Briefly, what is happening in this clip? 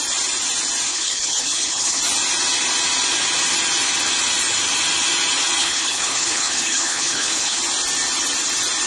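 Horizontal band sawmill running steadily as its blade rips lengthwise through a log, a continuous even machine-and-cutting noise.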